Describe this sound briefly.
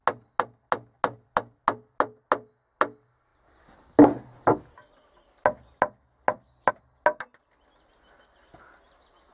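Hammer blows on wooden boards, most likely driving nails: a few blows.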